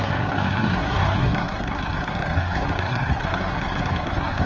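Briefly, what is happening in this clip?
Kubota M6040SU tractor's four-cylinder diesel engine running steadily under load while pulling a disc plough through dry soil.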